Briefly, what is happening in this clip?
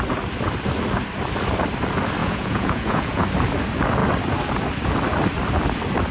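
Wind buffeting the microphone over the rush of water along the hull of a motorboat under way, a steady, gusting noise.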